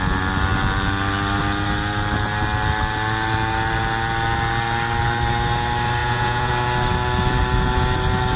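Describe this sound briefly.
Peugeot 103 moped's small two-stroke single-cylinder engine running under way.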